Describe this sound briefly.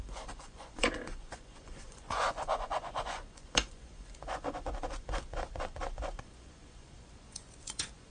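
Tweezer tips scratch and rub a translucent sticker down onto journal paper, in several short runs of fast scratchy strokes, with small clicks of the tweezers tapping the page in between.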